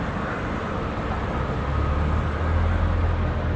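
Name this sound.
jet airliner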